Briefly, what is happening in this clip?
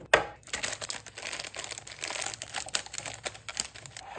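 Groceries being handled and stocked into a fridge: a run of quick clicks, knocks and taps as cartons and jugs are set into clear plastic fridge bins.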